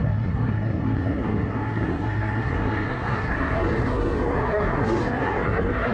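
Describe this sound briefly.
Bafang BBSHD mid-drive e-bike motor whining under power, its pitch climbing as the fat bike pulls away from a stop.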